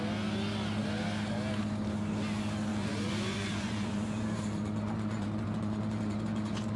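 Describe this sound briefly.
An engine running at a steady, unchanging speed, without revving up or down.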